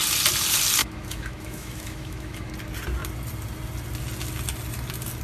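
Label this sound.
frying food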